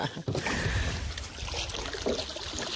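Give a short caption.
Oar paddling through lake water from a small rowboat.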